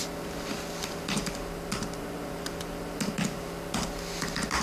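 Typing on a computer keyboard: a dozen or so short, irregular key clicks as an IP address is typed, over a faint steady hum.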